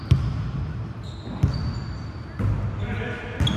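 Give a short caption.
Pickup basketball on a hardwood gym floor: a basketball bouncing in repeated sharp thuds, with sneakers squeaking and players calling out, all echoing in the large gym.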